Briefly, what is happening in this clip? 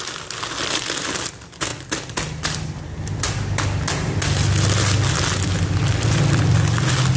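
Plastic snack bag crinkling and crackling as it is opened and handled.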